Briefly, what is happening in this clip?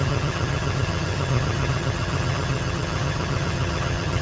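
Cat 315C L excavator's diesel engine idling steadily, heard from inside the operator's cab, with a constant low hum and no changes in speed.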